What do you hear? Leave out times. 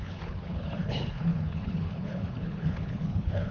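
Steady low rumble of a road bike riding slowly uphill on tarmac, with tyre and road noise carried through to a bike-mounted camera.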